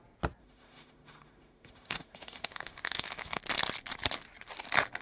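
A sealed trading-card pack wrapper being torn open and crinkled in the hands, a dense crackling rustle that starts about one and a half seconds in, after a single sharp tap of cards being handled.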